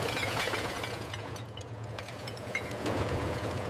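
Glass bottles clinking and breaking as a steel screw auger churns them along a metal trough, with scattered sharp cracks of glass over a steady low machine hum.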